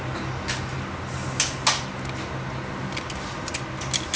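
Hand wire stripper-crimper snipping and clicking on automotive wiring, a sharp click every half second or so at irregular times, over a steady low hum.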